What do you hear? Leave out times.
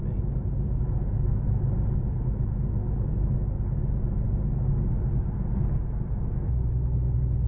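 Heavy truck's diesel engine running steadily under the cab at cruising speed, a constant low drone with road noise.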